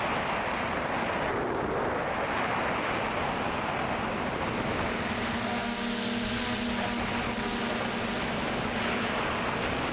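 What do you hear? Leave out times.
Quadcopter motors and propellers buzzing steadily in flight, heard from the drone's own onboard camera, with a dense rush of propeller wash over the microphone. The buzz swells and falls a few times as the throttle changes.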